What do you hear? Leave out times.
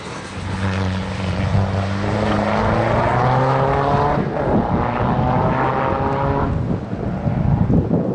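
Škoda Fabia RS race car's 1.9 TDI diesel engine under hard acceleration as it passes by, its pitch rising through each gear and dropping at the shifts.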